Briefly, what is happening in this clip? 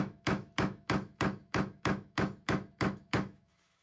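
Hammer rapidly striking a screwdriver to chip hardened grout out from around a tub-and-shower valve stem set in ceramic tile.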